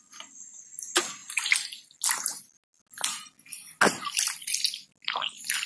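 Hands groping and digging in shallow muddy water: a string of short wet squelches and splashes, about one a second, the loudest about halfway through.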